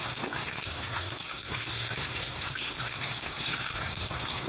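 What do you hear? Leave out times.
Water pouring steadily in a thin stream into a round water basin, splashing and trickling as the basin overflows into a puddle.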